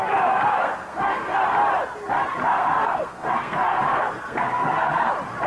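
A high school football crowd yelling together in a rhythmic chant, the massed voices breaking off briefly about once a second.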